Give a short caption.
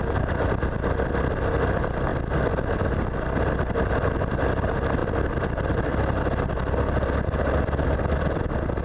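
Motorcycle engine running steadily at road speed, with wind and road noise on the bike-mounted microphone.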